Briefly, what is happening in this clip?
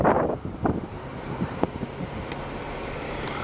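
Wind buffeting the microphone of a moving car, with the car's road and engine noise underneath.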